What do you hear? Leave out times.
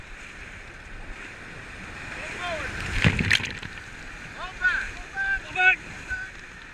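Whitewater rapids rushing steadily around an inflatable raft.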